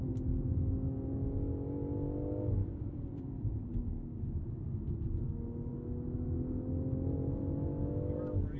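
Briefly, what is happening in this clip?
Turbocharged 3.0-litre straight-six of a 2019 BMW X4 M40i heard from inside the cabin under hard track driving in manual mode.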